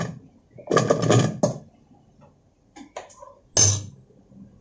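Pumpkin chunks pushed off a plate with a steel spoon and dropping into a stainless-steel steamer bowl: a burst of clattering knocks at the start and another lasting about a second soon after, a few faint ticks, then one sharp clank near the end, the loudest.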